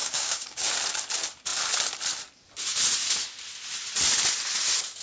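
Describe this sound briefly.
Aluminium foil crinkling and crackling as hands press it down and crimp it around the edges of a roasting tray, in continuous bursts with a few short breaks.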